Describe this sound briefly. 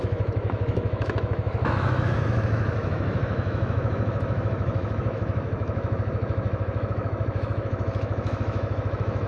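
Yamaha motor scooter's engine idling steadily with an even low pulse.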